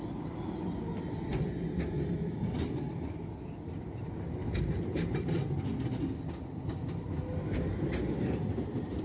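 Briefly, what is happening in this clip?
Electric low-floor tram passing close by: a low running rumble that swells and eases, with repeated sharp clicks as its wheels cross rail joints and track crossings.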